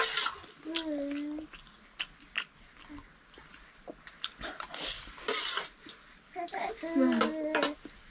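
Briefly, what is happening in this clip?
A metal spoon clinking and scraping on a stainless steel plate as someone eats, in scattered sharp clicks with short slurping sounds.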